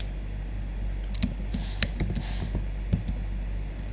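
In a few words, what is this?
computer keyboard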